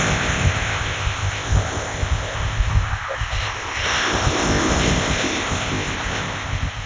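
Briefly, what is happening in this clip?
Lake Ontario waves crashing on the shore.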